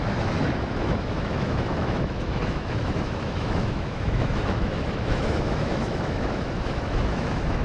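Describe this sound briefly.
Wind buffeting the microphone on a fast ride on a Zero 10X electric scooter. It is loud and steady, with road noise underneath.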